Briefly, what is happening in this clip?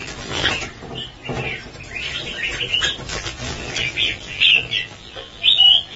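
Red-whiskered bulbul singing.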